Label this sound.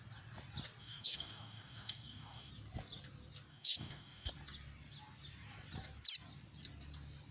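seedeater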